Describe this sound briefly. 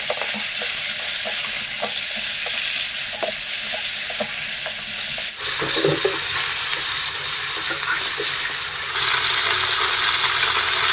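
Mutton pieces sizzling as they fry in hot oil in a nonstick pan.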